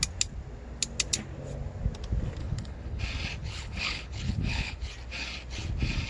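Round file rasping across the cutter teeth of a chainsaw rip chain being hand-sharpened at 10 degrees, with a few sharp metal clicks in the first two seconds. From about three seconds in come steady forward strokes, about two a second, with the file not cutting on the backstroke.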